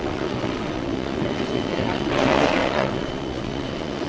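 Steady rumbling, rattling noise of footsteps on an airport jet bridge beside a parked airliner, with a thin high whine throughout and a louder rush about two seconds in.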